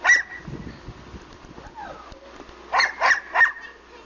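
A dog barking: one bark just after the start, then a run of three quick barks near the end.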